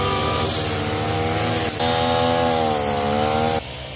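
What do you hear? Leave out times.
Small engine of farm machinery running, its pitch rising and falling as the throttle changes, with abrupt jumps in sound at a few cuts between clips.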